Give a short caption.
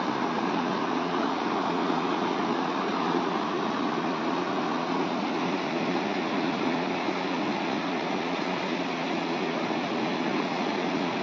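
Swollen, muddy river in spate rushing over rocks and rapids: a steady, loud rush of water.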